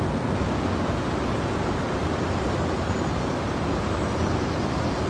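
River Usk flowing over its shallow stony bed: a steady rush of water, heaviest in a low rumble.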